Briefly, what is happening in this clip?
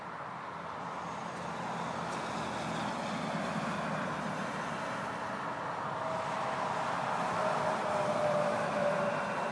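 Highway traffic.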